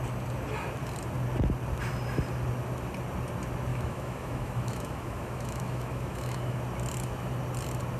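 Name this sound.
wrench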